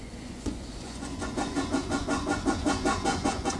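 A small fries-shaped novelty eraser rubbed quickly back and forth over pencil lines on paper. It starts about a second in, at about six strokes a second, and grows a little louder as it goes.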